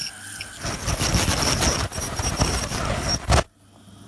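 Ultrasonic dental scaler working on a cat's teeth: a steady high-pitched whine over the hiss of its water spray, cutting off suddenly near the end.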